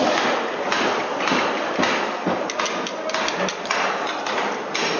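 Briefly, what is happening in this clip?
Eggs being beaten with chopsticks in a small steel bowl.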